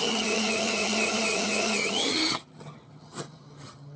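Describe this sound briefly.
Cordless drill turning a hole saw slowly through the plastic wall of a fuel tank.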